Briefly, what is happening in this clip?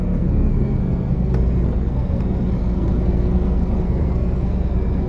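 Scania CN230UD OmniCity double-decker bus engine, a nine-litre five-cylinder diesel, running at a steady pace, heard from inside the bus near the rear.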